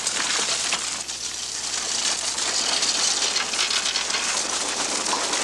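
Bicycles rattling and crunching over a rough dirt track: a dense, steady crackling clatter.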